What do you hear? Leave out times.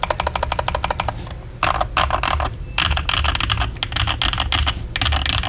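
Mechanical keyboard typed on steadily: a stack-mounted Mode65 aluminium-cased board with lubed Designer Studio White Jade tactile switches on an FR4 plate and PBT keycaps. Rapid, continuous keystrokes with a few short pauses.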